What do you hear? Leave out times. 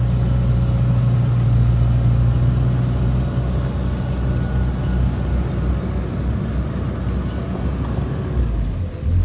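Komatsu D31P bulldozer's diesel engine running steadily under load.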